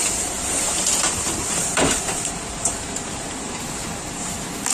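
Built-in steam oven door swung shut, closing with a single clunk about two seconds in, followed by a few sharp clicks near the end.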